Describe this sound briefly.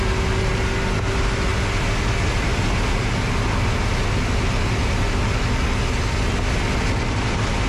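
Spec Miata race car's four-cylinder engine running hard on track, heard from inside the car over loud wind and road noise.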